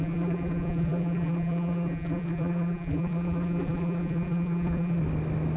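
Motorcycle engine running at a steady cruise, holding one even pitch, under a constant haze of wind and road noise.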